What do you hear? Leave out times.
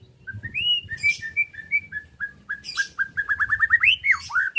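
White-rumped shama (murai batu) singing in loud bursts of varied whistled phrases and fast rattling trills (ketrekan), with short pauses between bursts.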